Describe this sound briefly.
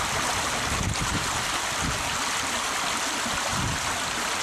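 A shallow, rocky brook running and splashing over stones, a steady rush of water. Occasional low thumps break through.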